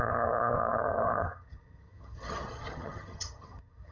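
A man's deep, drawn-out groan in imitation of Frankenstein's monster, held on one steady pitch and stopping about one and a half seconds in. It is followed by a quieter rustle of handling with a short click near the end.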